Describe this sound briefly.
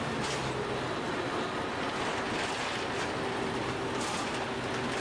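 A 1997 Isuzu KC-LV380N city bus under way, heard from inside the passenger cabin: a steady run of its Isuzu diesel engine mixed with road and body noise.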